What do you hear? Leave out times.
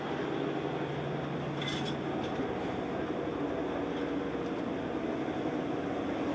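Steady engine drone heard inside the cabin of a motor vessel under way.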